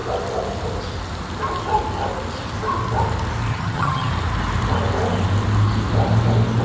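Low steady rumble of road traffic that swells toward the end, with short faint sounds scattered over it.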